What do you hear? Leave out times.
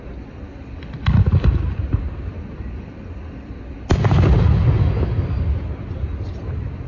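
Aerial fireworks shells bursting.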